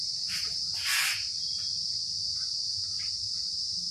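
Steady high-pitched insect drone, like crickets, with two short noisy rushes about half a second and a second in, the second the loudest.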